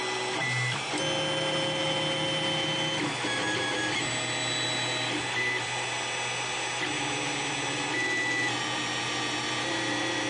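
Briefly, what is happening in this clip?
Creality Ender 3 3D printer running a print on its stock mainboard.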